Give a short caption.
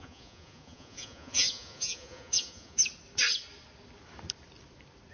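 Baby macaque crying in short, high-pitched squeals.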